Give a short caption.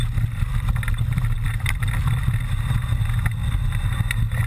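Steady, loud low rumble of wind on a camera microphone during a mountain-bike descent, broken by frequent small knocks and rattles from the bike on rough ground.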